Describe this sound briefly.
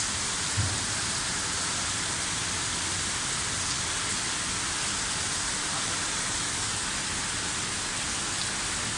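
Monsoon rain falling steadily, an even hiss throughout.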